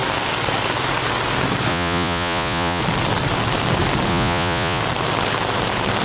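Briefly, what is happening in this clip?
Heavy monsoon rain pouring steadily onto a flooded street.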